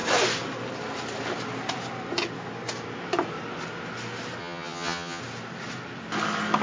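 Working noise at a food stall: a steady low hum with scattered light clicks and knocks, a short hiss about half a second in, and a busier patch of clatter near the end.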